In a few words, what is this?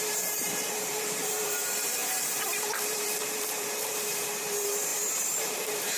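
ratchet wrench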